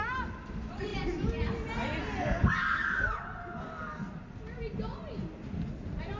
S.S. City of Milwaukee Carferry Museum, Arthur St., Manistee, MI, USA - Ghost Ship Audience (Car Deck)
Young teenagers pass through section of haunted attraction, held aboard retired railroad car ferry (built in 1931), now operating as a maritime museum. Recorded on the car deck, steel interior. Stereo mic (Audio-Technica, AT-822), recorded via Sony MD (MZ-NF810).